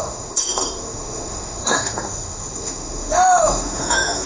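Steel tools and axle parts clinking and knocking against each other and the concrete floor as they are handled, with a brief ringing of struck metal near the end. Twice, at the start and about three and a half seconds in, a short pitched cry rises and falls, louder than the clinks.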